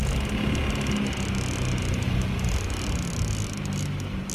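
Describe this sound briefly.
Boat's motor running steadily, with wind buffeting the microphone and water splashing against the hull.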